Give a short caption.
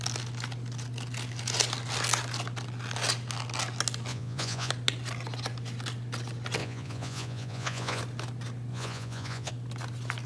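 A crumpled sheet of paper being unfolded and smoothed flat by hand: irregular crinkling and crackling that comes and goes, over a steady low hum.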